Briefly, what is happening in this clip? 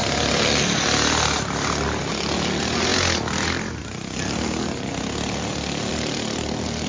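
Small go-kart engines running as karts race around a dirt track, the engine note rising and falling as they accelerate, slow for corners and pass by.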